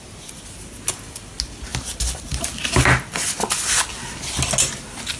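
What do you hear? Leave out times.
Hands handling a cardstock panel and double-sided tape: scattered rustles, scrapes and small crackles.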